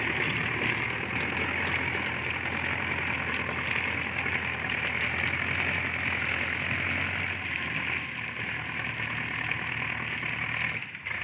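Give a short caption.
Sonalika DI-750 tractor's diesel engine running steadily under load while pulling a three-bottom plough through dry soil.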